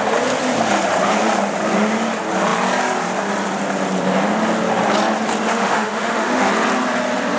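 A pack of street stock race cars running hard on a dirt track. Several engine notes overlap, each rising and falling as the drivers lift and get back on the throttle through the turn.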